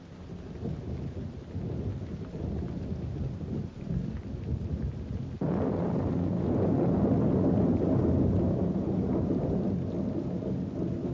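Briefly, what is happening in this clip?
Thunderstorm recording of rolling thunder over rain.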